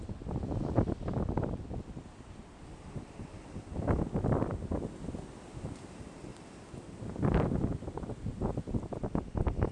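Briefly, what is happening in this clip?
Powerful storm wind gusting and buffeting the microphone in irregular loud blasts.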